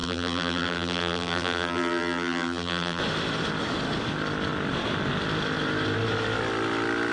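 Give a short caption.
Motorcycle engine at riding speed, its revs rising and falling again and again through the bends and gear changes, over a steady rush of wind on the microphone.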